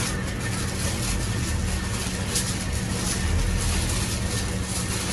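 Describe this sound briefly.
Outdoor town ambience, a steady background noise with scattered small clicks and knocks.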